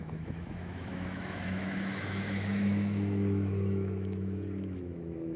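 Another motor vehicle's engine running close by, its steady hum swelling through the middle with rising and fading road noise, as if it drives past, and shifting in pitch about four and a half seconds in.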